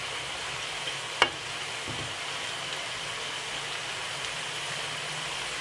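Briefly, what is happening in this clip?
Plantain slices frying in hot oil in a nonstick frying pan: a steady sizzle, broken by a few sharp clicks as the pieces are moved with metal tongs.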